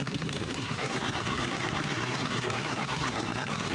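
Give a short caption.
Vintage tractor engines working under load while pulling ploughs, heard in several successive shots.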